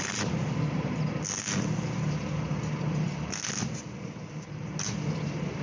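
Stick (arc) welding electrode striking short tack welds on steel tube: four short crackling bursts of the arc, about a second or two apart, over a steady low hum.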